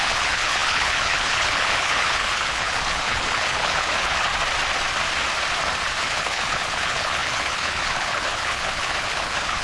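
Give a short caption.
A field of tall cane burning: a dense, steady crackle of fire.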